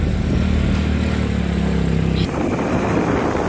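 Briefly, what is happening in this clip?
Motor scooter engine running while being ridden, a steady hum.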